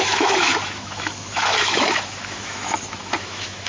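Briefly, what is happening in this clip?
Feet wading through shallow muddy water, sloshing and splashing irregularly.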